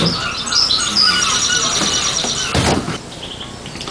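Birds chirping in the background, with a single sharp knock about three seconds in as the bevel box's mounting is set down onto the chassis tube.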